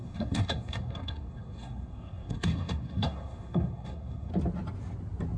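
Metal folding shelf brackets clicking and a plywood tabletop knocking against a van panel as it is folded up and down, in about seven sharp knocks a second or so apart.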